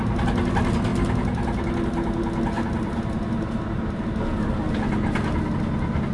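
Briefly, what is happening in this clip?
Inside a MAN NÜ 283 low-floor bus while it drives: the diesel engine runs steadily, its pitch and level shifting slowly with load, and the bus body and fittings rattle and click throughout.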